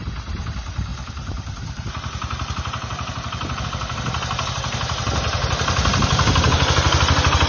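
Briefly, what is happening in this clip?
Single-cylinder diesel engine of a Kentavr MB 1010DE-6 walk-behind tractor running under load as it tows a trailer of firewood.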